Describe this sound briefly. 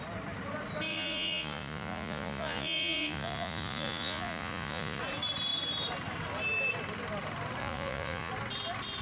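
Congested street traffic with a crowd of people talking: motorbikes and cars moving slowly, with several short horn toots.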